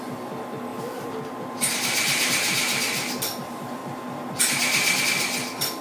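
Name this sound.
hookah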